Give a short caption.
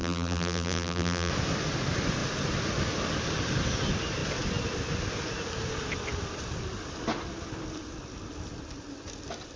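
Wind buffeting the microphone.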